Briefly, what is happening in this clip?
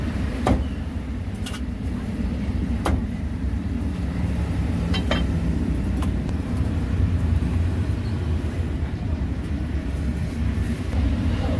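Steel cleaver chopping crispy roast pork on a thick wooden chopping block.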